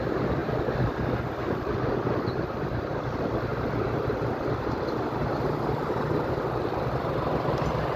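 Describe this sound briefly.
A vehicle's engine running steadily under way, with road and wind noise, heard from on board. The low engine hum shifts slightly in speed now and then.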